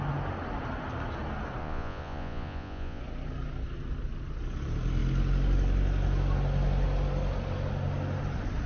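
A motor vehicle's engine running in the street, a low steady hum that swells about four and a half seconds in and eases off near the end, over general street noise.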